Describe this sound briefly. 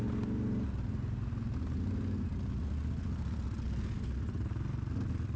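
Can-Am Outlander XMR 1000R's V-twin engine running while the ATV is ridden.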